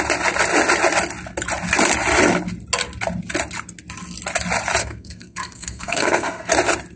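Crunchy snack chips being chewed close to the microphone, in irregular crackly bursts, with the foil snack bag crinkling as a hand reaches in for more.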